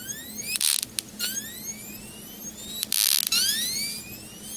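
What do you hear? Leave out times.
A flyback-transformer high-voltage driver (555 timer with a TV horizontal output transistor) whining in repeated rising pitch glides, broken by loud short bursts of hissing discharge.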